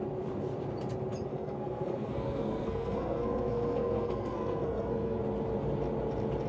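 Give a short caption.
DQ class diesel locomotive running at the head of a loaded ore train, a steady rumble of engine and wheels on rail.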